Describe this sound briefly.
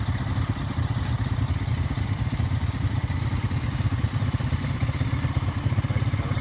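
ATV engine running steadily while the quad sits stuck in deep mud and water.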